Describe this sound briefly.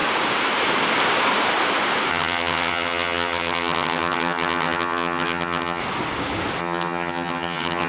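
Sea waves washing onto the beach.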